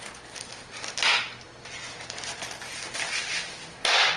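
The strap on a rolled foam tent pad pulled out and snapped back against the foam, twice: a sharp slap about a second in and another near the end, each with a short rustling tail.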